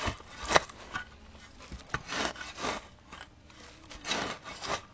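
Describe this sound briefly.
Split firewood logs knocking and clattering together as they are tossed onto a woodpile and stacked, in irregular sharp clacks.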